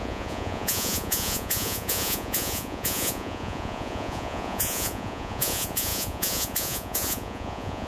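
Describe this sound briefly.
Compressed-air paint spray gun hissing in many short bursts as the trigger is pulled and released over and over, laying down a coat of epoxy primer. The bursts come in groups of quick passes, with a steady low background noise underneath.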